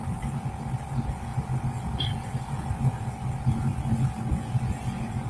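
Steady low hum with an uneven throb, over a faint constant high-pitched tone: background machine or room noise. A faint tick about two seconds in.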